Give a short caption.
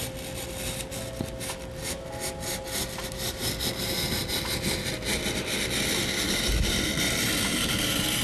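A blade cutting through cardboard.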